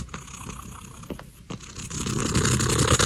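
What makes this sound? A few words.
cat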